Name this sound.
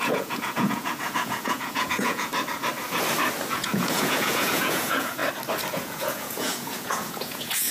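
dog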